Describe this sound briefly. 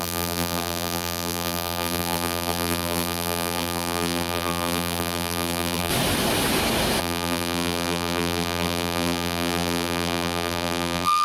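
A steam locomotive and its train pass close by with a steady hiss and rumble.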